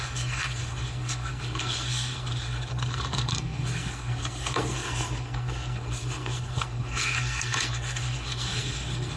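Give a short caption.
Cardstock being creased along its score lines and handled: faint rubbing and scraping of paper, with a few sharp taps, over a steady low hum.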